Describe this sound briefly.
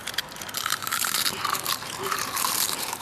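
Potato chips crunching and crackling as they are handled and broken.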